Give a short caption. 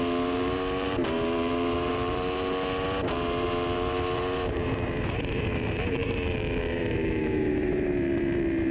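Four-cylinder naked sportbike engine on a racetrack, heard onboard.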